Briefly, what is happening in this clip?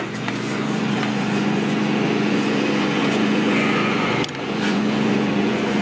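A motor running steadily with a low, even hum, and scattered clicks and knocks of hands and tools working at a truck's fuel filter and its drain container.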